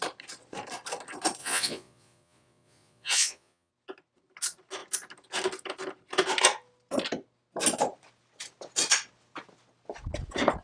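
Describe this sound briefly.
Wrench and metal parts clinking, knocking and scraping on a rusty chainsaw powerhead during disassembly: a run of short metallic clicks and rasps with brief pauses, and a couple of heavier thumps as the heavy powerhead is shifted.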